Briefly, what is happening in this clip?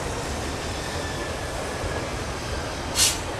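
Matterhorn Gotthard Bahn metre-gauge train approaching, its low rumble growing steadily louder.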